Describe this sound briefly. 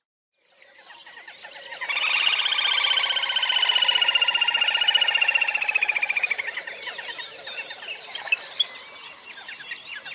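Little grebe giving its rapid whinnying trill.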